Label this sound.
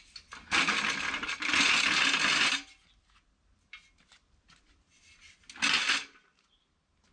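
spray can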